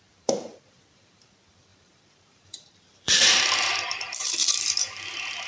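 A washing-machine timer knob is turned with a short click. About three seconds in, a magnetic contactor pulls in with a sudden loud clack and a single-phase motor starts, then runs steadily with a mechanical whirr.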